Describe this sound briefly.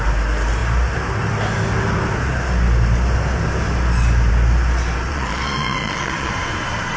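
City bus under way: a low engine and road rumble that swells and eases as it drives.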